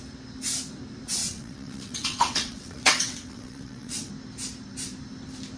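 Aerosol can of Rust-Oleum khaki camouflage spray paint sprayed in about ten short hissing bursts, roughly two a second, dusting a light coat onto a rifle stock. A couple of sharp clicks come midway.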